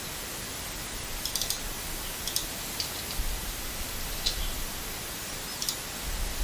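Computer mouse buttons clicking, about seven short single clicks spread irregularly, with a couple of low bumps in between.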